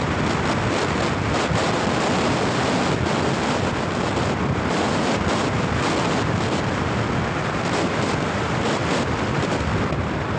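Steady, loud wind rush buffeting the microphone from inside a moving vehicle, blended with road noise.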